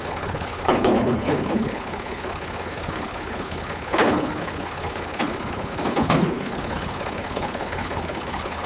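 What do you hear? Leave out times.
Case/David Brown 885 tractor's three-cylinder diesel engine running steadily while its front loader works, with about a dozen short sharp knocks spread through.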